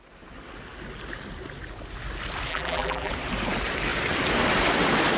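Small sea waves washing onto a sandy beach, fading in and swelling to the loudest wash near the end, with a fine fizzing crackle.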